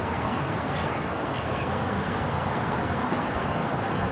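Outdoor ambience: a steady background hiss with faint short high chirps, and wind buffeting the microphone near the end.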